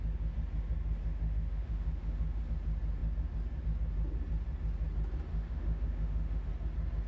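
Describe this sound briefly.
Ford 390 V8 idling with a steady low rumble through glasspack mufflers while the 1964 Thunderbird's power convertible top mechanism runs, raising the rear deck lid and folding the top.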